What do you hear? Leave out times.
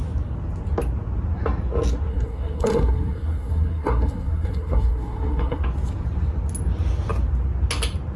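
Light clicks and knocks of parts and tools being handled.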